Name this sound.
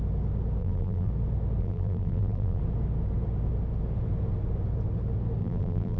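truck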